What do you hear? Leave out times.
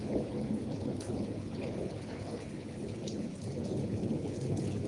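Steady rain falling.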